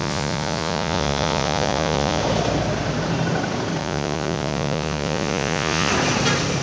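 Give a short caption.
Busy city street traffic with cars, motorcycles and buses passing.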